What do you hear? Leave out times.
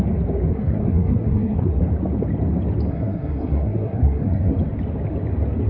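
Underwater ambient noise picked up by a submerged camera's microphone: a steady low rumble and slosh of moving water, with a few faint ticks now and then.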